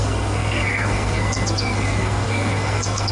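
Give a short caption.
Small birds chirping and twittering in the background: many short, high chirps scattered throughout, over a steady low hum.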